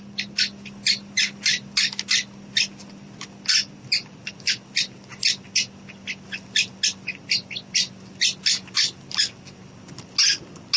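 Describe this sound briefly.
Baby parrot chicks peeping.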